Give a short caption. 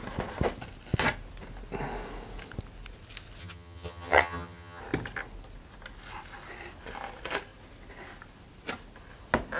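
Handling noise from a model rocket being worked on a cutting mat: scattered light knocks and taps as the rocket body is turned and set down, with soft rustling and rubbing of gloved hands and paper towels in between.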